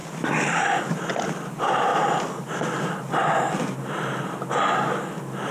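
A man breathing heavily into the microphone, catching his breath after exertion, with about five loud breaths roughly a second and a half apart.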